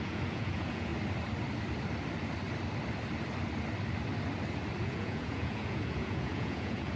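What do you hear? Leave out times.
Steady rush of water from a multi-jet fountain splashing into its basin, slowly growing louder.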